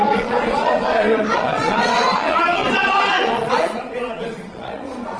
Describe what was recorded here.
Fans @ Zabo Eintracht. Last minute of the EM semifinal Germany vs. Turkey.